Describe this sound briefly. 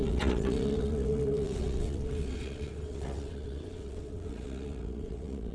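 Van engine and tyre noise heard from inside the cab while driving.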